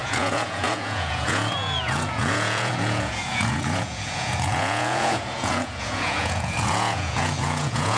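Monster truck engine revving hard over and over, its pitch sweeping up and dropping back again and again as the truck drives and wheelies.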